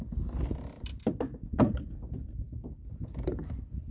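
Handling noise from fishing gear in a kayak: a few sharp knocks and creaks as the rod and landing net are worked to bring a fish aboard, over a low steady rumble.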